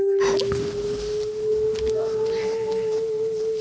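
A faint, single held tone from the film's soundtrack, pure like a tuning fork, drifting very slightly upward in pitch throughout, with a weaker higher overtone joining briefly in the middle.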